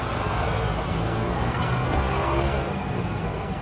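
A vehicle engine running steadily with a low hum.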